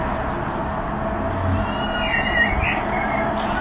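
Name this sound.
blackbird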